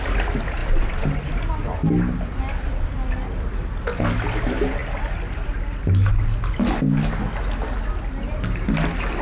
Novigrad, Croatia - three round and two square holes
sounds of sea and night walkers, little owl, walk inside of concrete pool